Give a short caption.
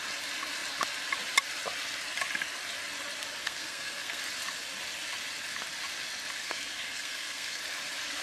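Squid pieces and chopped vegetables frying in oil in a metal pan, sizzling steadily.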